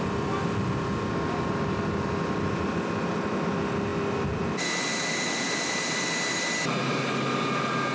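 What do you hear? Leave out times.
Steady jet turbine noise with a whine of several high tones.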